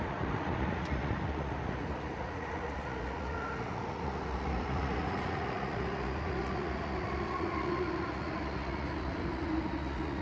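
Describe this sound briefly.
MTR M-Train electric multiple unit running through a tunnel, heard from inside the car: a steady rumble of wheels and running gear.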